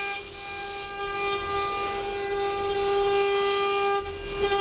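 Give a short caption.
Multi-head CNC wood router working: its spindles run with a steady high-pitched whine made of several stacked tones, over the hiss of the cutters carving wood. The sound dips briefly a few times.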